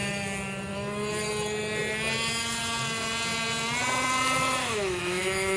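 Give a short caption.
A radio-controlled model speedboat's small engine buzzing at high revs.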